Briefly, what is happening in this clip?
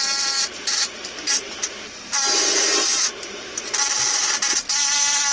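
Cordless drill running in three bursts of steady motor whine.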